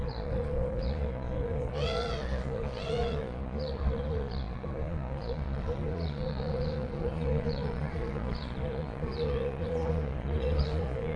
Soundscapes > Urban
Tarragona 13 May 2024 ext ambience
Sounds of pigeons or doves cooing, birds cawing and tweeting, and distant traffic in Tarragona, Spain in 2024. Recording device: Samsung smartphone.
birds, distant-traffic, doves, doves-cooing, pigeons, Spain, Tarragona